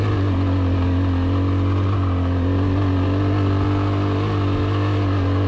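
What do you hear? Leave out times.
AKT TT 200 DS motorcycle's single-cylinder engine running at steady throttle under way.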